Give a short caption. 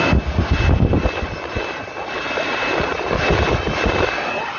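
Ryobi electric blower-vacuum running in blow mode: a steady rush of air over a thin, high motor whine.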